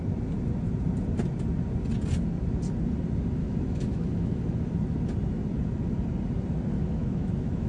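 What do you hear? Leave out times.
Airbus A380 cabin noise in flight: a steady low rumble of engines and rushing air.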